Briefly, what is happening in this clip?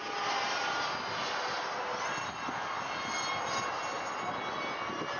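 Twin electric ducted fans of a radio-controlled A-10 model jet whining in flight, the pitch stepping up and down with the throttle.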